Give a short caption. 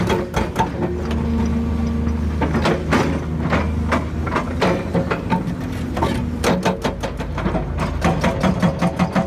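Bosch electric demolition hammer breaking into rocky ground with rapid, continuous hammering.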